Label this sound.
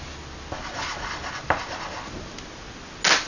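chalk pastel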